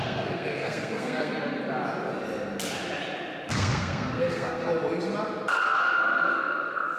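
Echoing sports-hall sound of a basketball game: players' unclear shouting and the thuds of the ball. A steady high tone, such as a whistle or buzzer, holds for about two seconds near the end.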